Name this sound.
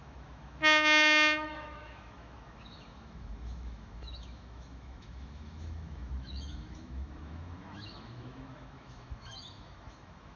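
train horn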